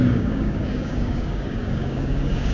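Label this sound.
vehicle engine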